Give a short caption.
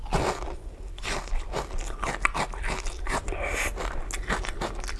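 Close-up chewing of soft, powdery ice coated in matcha powder: a dense, unbroken run of crisp crunches as the mouthful is bitten and ground down.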